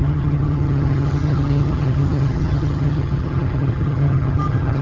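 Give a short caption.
Car driving through city traffic, heard from inside the car: a steady low road and engine rumble.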